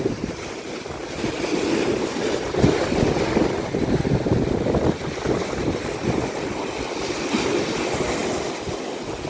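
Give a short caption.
Surf washing and breaking on a rocky shore in repeated swells, with wind buffeting the microphone.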